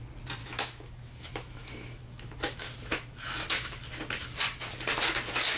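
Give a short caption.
Packing tape being torn and peeled off a heavily taped mail package, with the wrapping crinkling and scraping.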